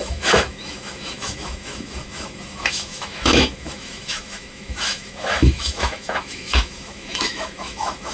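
Rolling pin working pastry dough on a plastic chopping board: faint rubbing and a few soft knocks as the pin and hands meet the board, the loudest about three seconds in.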